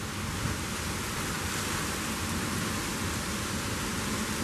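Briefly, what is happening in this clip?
Heavy rain and strong wind of a severe thunderstorm: a steady, even rush of noise with an unsettled low rumble beneath it.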